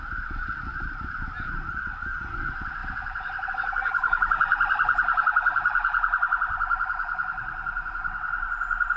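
Emergency vehicle siren sounding a fast, warbling wail, getting louder around the middle as the vehicle passes close by, over a low rumble of traffic.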